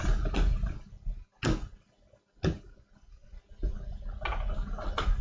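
Hard plastic trading-card cases clicking and clacking as they are handled and set down on a desk, a few sharp clicks with the loudest about one and a half seconds in and a cluster near the end, over a low rumble of handling.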